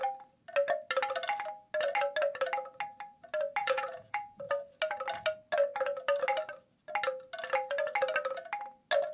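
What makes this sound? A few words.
wind chime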